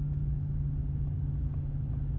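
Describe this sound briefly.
Pickup truck towing a livestock trailer on the road. First it is heard from outside with wind on the microphone, with some rise and fall in engine pitch.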